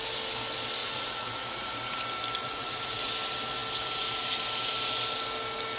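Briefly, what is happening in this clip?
Carbonated beer poured from an aluminium can onto freeze-dried steaks in a glass baking dish, fizzing with a steady hiss as it soaks into the dry meat, with a few small clicks.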